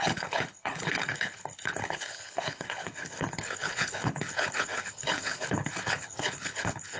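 Stone pestle (ulekan) crushing and grinding shallots, garlic and peppercorns in a cobek mortar: a quick, irregular run of knocks and gritty scrapes as the spice paste is pounded.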